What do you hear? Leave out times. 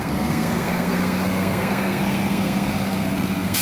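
Heavy truck's diesel engine running close by with a steady drone.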